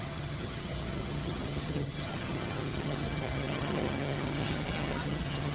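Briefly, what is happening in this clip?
Steady engine noise on an airport apron: the running whine and rumble of aircraft engines mixed with a vehicle engine idling.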